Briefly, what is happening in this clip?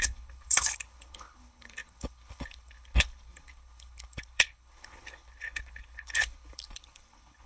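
Lock pick and tension wrench working the pins of a brass Yale pin-tumbler cylinder held in a vise: scattered small metallic clicks and ticks as the pins are probed and set.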